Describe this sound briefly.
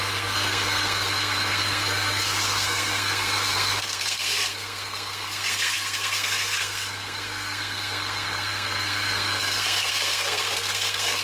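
Homemade slow-speed grinder's electric motor running with a steady hum while a chipped tungsten lathe tool bit is pressed to the wheel, giving several bursts of grinding rasp as it is touched up.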